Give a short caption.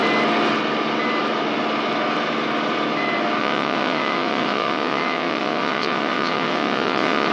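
Ford 7710 tractor's diesel engine running steadily under load while pulling a plough.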